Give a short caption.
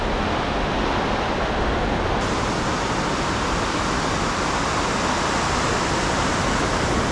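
Ocean surf breaking and washing up the sand.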